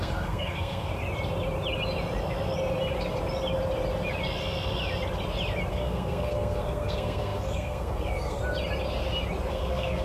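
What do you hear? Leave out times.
Songbirds chirping and calling over a steady low rumble of wind.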